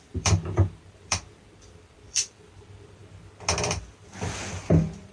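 Scattered clicks and knocks of a cardboard shipping box being handled and tapped on a wooden table, with a short scraping rustle about four seconds in and the loudest knock just after it.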